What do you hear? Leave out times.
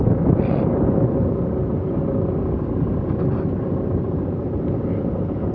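Yacht under way at sea: wind buffeting the microphone and water rushing along the hull, swelling louder a few times, over a steady low drone.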